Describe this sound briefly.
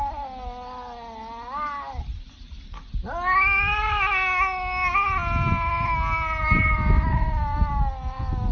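Tabby cat yowling in two long, drawn-out calls.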